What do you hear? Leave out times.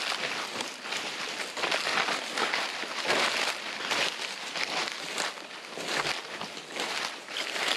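Footsteps crunching through dry leaf litter and twigs on a forest floor, an uneven run of crackling steps with no pause.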